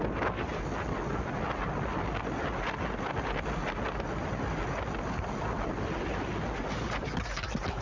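Loud, steady wind rushing and buffeting on a phone's microphone, held up by riders on a motorcycle moving at speed on a highway; the rush cuts off at the very end.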